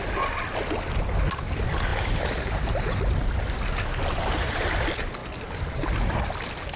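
Wind buffeting the microphone in a steady low rumble, with a few faint clicks of handling.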